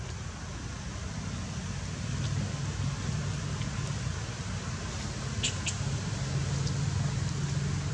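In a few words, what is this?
motor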